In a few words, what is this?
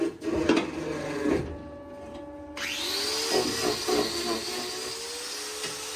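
angle grinder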